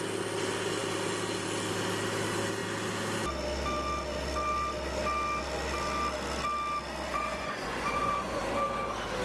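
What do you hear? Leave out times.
Diesel engine of a Dresser 850 motor grader running steadily under load as it pushes clay.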